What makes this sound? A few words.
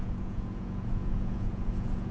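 handling noise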